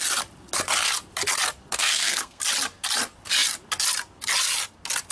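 Trowel scraping and rubbing wet cement into the base of a concrete foundation wall, in quick repeated strokes about twice a second.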